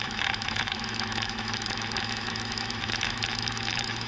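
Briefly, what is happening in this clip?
Motor scooter engine running steadily at road speed, with a constant hum.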